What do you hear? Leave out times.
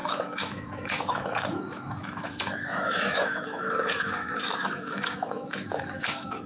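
Close-miked eating by hand: biting and chewing fried fish, with frequent sharp crunches and wet mouth clicks. A low steady hum runs underneath.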